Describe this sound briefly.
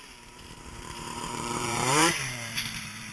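Arctic Cat Sabercat 700 snowmobile's two-stroke engine passing at high speed, about 105 mph.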